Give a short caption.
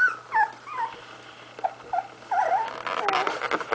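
Two-week-old puppies whimpering.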